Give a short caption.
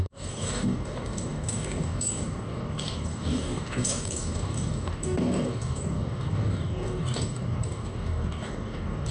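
Close-up eating sounds.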